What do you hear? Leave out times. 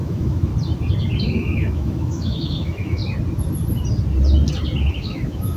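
Small birds chirping: many short calls, with a series of thin, very high chirps, over a low steady background rumble.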